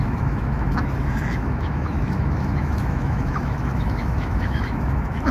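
Mallard ducks giving a few short quacks while feeding, over a steady low background rumble.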